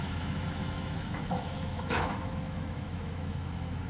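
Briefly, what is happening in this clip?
Diesel earthmoving machinery, a crawler excavator working with a dump truck, running steadily with a low drone.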